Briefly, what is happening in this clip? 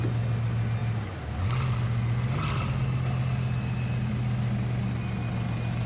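Bugatti Veyron Grand Sport's quad-turbo W16 engine running at a steady low idle.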